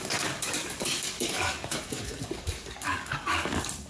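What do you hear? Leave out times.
Pit bull making excited whining and grunting sounds in short irregular bursts as it waits for its bowl of raw food, among scattered sharp clicks and knocks.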